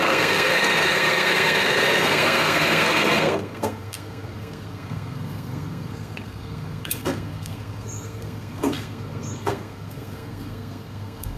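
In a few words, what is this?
lathe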